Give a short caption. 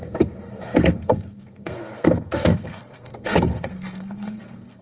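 Plywood storage bins being handled and fitted.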